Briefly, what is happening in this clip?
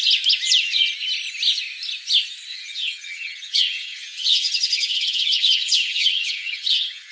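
Songbirds chirping and trilling, many short calls overlapping in a continuous chorus, thin and high with no low sound beneath it.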